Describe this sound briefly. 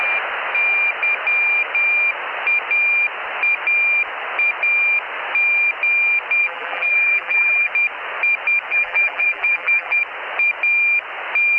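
Morse code telemetry beacon from the Jugnu CubeSat, heard as a receiver's CW audio: a single high tone keyed on and off in dots and dashes over steady band-limited receiver hiss.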